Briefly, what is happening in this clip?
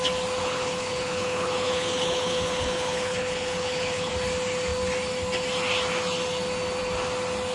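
Vacuum cleaner running steadily with a constant high-pitched whine. Short scratchy rustles come and go over it.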